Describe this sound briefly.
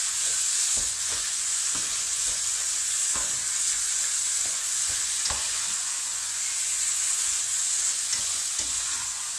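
Bulgur and chopped vegetables frying and sizzling in a large pan, stirred with a slotted spatula that scrapes the pan.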